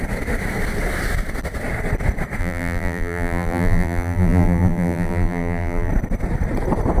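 Wind buffeting the microphone over lake waves breaking and splashing against shore rocks, a loud steady rush with a swell of rumble about halfway through.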